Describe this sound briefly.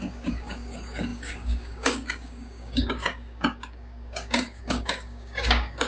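Two metal spatulas chopping and scraping golden kiwi and cream on a stainless-steel ice-cream cold plate: fast, uneven clacking taps of the blades on the plate.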